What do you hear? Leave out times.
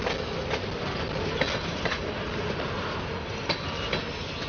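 Freight train of covered hopper cars rolling past close by: a steady rumble of steel wheels on rail with repeated clicks over the joints.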